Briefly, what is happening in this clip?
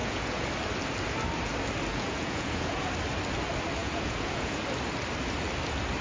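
Steady rain falling, not very heavy but continuous: an even, unbroken hiss.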